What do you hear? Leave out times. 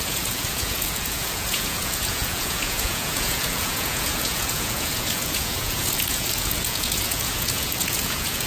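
Heavy typhoon rain pouring steadily onto a flooded road, an even hiss throughout, with a few low rumbling swells.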